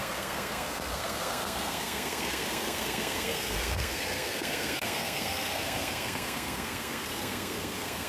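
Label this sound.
stream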